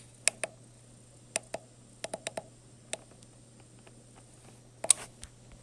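Irregular sharp clicks from the Technisat Viola 2 DAB+ radio's rotary knob and buttons as it is stepped through the station list, the loudest about two-thirds of the way in. The radio's speaker stays silent because the service is unavailable for lack of signal, and a faint steady low hum runs underneath.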